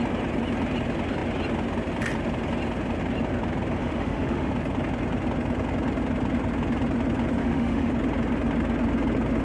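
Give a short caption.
A vehicle engine idling steadily.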